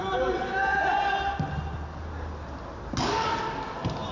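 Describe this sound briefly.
Footballers shouting and calling to each other on the pitch, with a few dull kicks of the ball.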